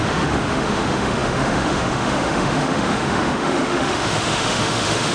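Automatic soft-touch car wash: spinning cloth brushes and soapy water beating against the car, a loud, steady rushing heard from inside the cabin.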